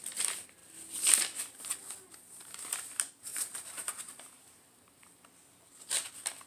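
Paper rustling and crinkling as a handmade journal's pages of mixed papers are turned and handled, in several short bursts with a quiet stretch a little past the middle.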